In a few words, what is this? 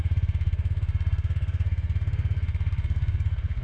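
motor scooter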